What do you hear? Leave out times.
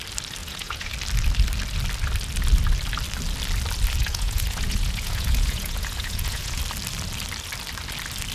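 Battered rings and pieces deep-frying in oil in a wide cast-iron cauldron lid: a steady crackling sizzle like rain, with a few low rumbles.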